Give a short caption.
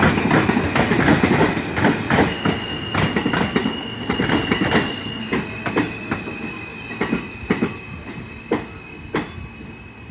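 Vintage New York City subway train passing through the station, its wheels clacking over the rail joints in a dense run of sharp clicks.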